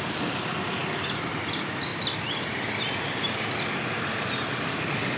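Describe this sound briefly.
Outdoor ambience: a steady hum of distant traffic.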